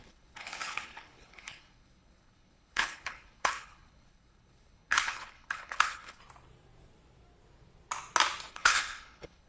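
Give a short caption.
Hands handling a plastic toy car while batteries are pressed into its battery compartment: scattered plastic clicks, taps and scrapes in separate bursts.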